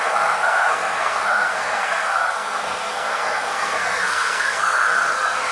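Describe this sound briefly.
Vacuum cleaner running, sucking through a narrow crevice nozzle along the grooves of a window rail. The airflow's rushing note wavers up and down as the nozzle moves and presses against the rail.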